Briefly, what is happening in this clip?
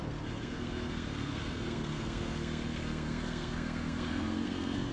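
450 four-stroke single-cylinder dirt bike engine running under way on trails, its pitch rising and falling as the rider works the throttle and gears.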